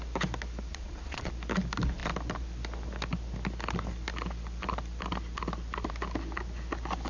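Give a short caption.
Small screwdriver working the screws out of a plastic VHS cassette shell.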